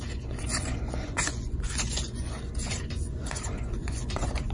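Topps baseball cards being flicked through by hand: a series of faint, irregular flicks and scrapes as each card slides off the stack.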